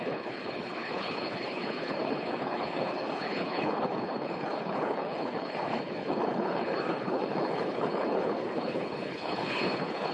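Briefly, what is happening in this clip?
Airliner's engines running, a steady roar with a thin high whine in it.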